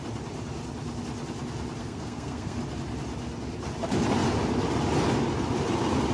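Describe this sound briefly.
A 15 kg top-loading washing machine on its spin cycle, the empty basket whirling at speed with a steady rumble and rattle.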